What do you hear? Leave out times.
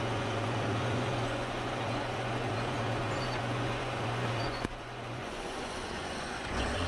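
Bulldozer's diesel engine running at high, steady revs while the blade pushes a load of clay.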